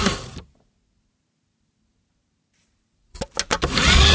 20180422 Optical disc drive
CD, close, DVD, DVD-drive, onesoundperday2018, open, optical-media